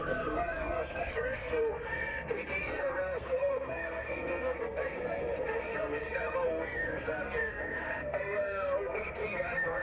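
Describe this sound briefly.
Garbled voices of other CB operators coming through a CB radio's Uniden external speaker, thin and band-limited.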